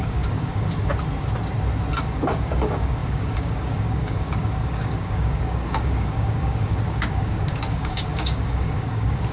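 Steady low machinery rumble, typical of furnace-room equipment running, with a scattering of short clicks and rustles from electrical cable being handled and worked with pliers at a plastic device box.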